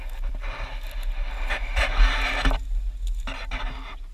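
Gusty wind buffeting the microphone: a constant low rumble under rushing noise that swells and drops every second or so, easing off near the end.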